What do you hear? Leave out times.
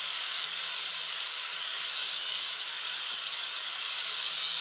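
Corded angle grinder running on a steel door-hinge pin held in a vise.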